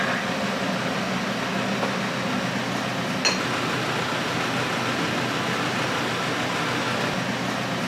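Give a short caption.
A fan running steadily with a low hum.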